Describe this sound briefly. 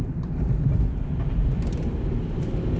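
Car driving along a road: a steady low rumble of tyre and engine noise.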